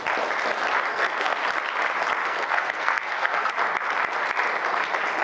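Audience applause: many people clapping together, starting abruptly and holding steady.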